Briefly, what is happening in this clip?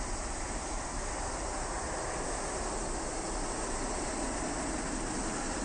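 Jet airliner engine noise as the aircraft passes.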